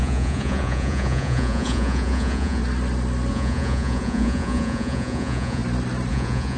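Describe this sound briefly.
Diesel engine of a Komatsu D20P bulldozer running steadily under work, its low drone easing slightly a couple of times.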